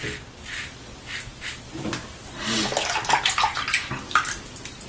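Double-edge safety razor with a Zorak stainless blade scraping through lathered beard stubble in a few short strokes, then a couple of seconds of splashing water as the razor is rinsed.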